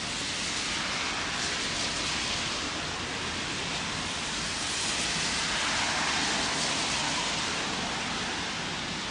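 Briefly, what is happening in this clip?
Steady hiss of falling rain, with a low rumble underneath from an approaching EF210 electric freight locomotive and its train.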